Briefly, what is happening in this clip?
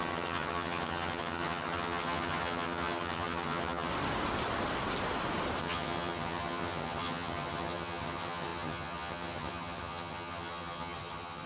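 Steady rain, with scattered separate drop hits, fading slowly and evenly toward silence.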